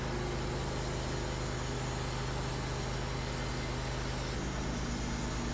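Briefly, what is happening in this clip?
Wood-Mizer LT15 Wide bandsaw mill's engine running steadily.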